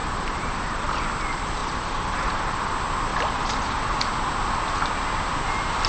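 Steady rush of flowing river water, with a few light splashes and drips as a landing net is dipped into the river; the splashing grows busier near the end.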